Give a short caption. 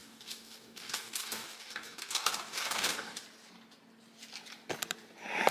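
Thin plastic packaging crinkling and rustling in bouts as breast milk storage bags are pulled from a cabinet and handled, with a few light clicks and knocks.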